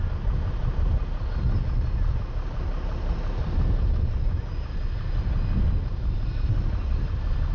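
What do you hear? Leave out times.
Off-road 4x4 vehicle on the move: a steady, heavy low rumble buffeted by wind noise on the microphone.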